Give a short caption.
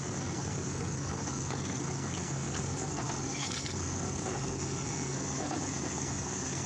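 CAT 320D hydraulic excavator's diesel engine running steadily under work.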